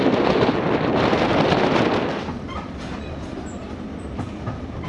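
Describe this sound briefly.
Train running along the rails, heard from aboard.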